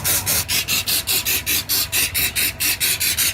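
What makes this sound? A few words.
aerosol spray can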